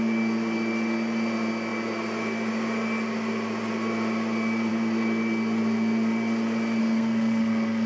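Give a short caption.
Kirby Sentria G10D upright vacuum cleaner running on carpet as it is pushed back and forth: a steady motor hum with a thin high whine.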